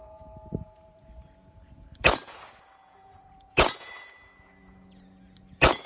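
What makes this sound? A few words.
revolver gunshot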